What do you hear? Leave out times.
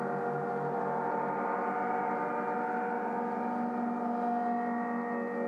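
Gong ringing in a sustained, steady wash of many overlapping tones with no distinct strikes.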